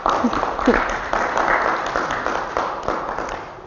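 A small audience applauding a speaker's introduction. The clapping starts right away and fades out over the last second or so.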